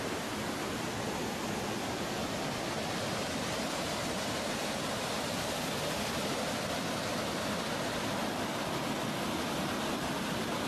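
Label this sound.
waterfall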